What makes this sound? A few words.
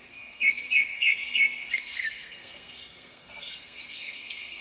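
frying oil, birds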